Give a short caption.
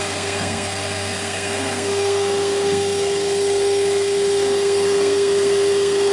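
A few knocks and rustles as a plastic sheet is handled.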